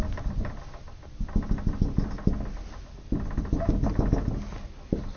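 Felt-tip dry-erase marker tapping against a whiteboard in quick runs of short dabs, drawing dashed lines. There are three bursts of tapping and one sharper knock near the end.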